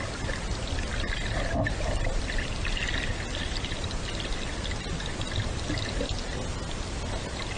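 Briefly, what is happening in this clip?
Water sounds picked up by a snorkeller's camera in the sea: a muffled low rumble and sloshing, with a few sharp knocks.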